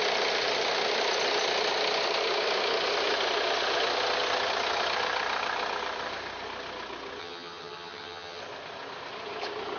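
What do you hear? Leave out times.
1998 VW Jetta TDI's 1.9-litre four-cylinder turbo diesel idling steadily.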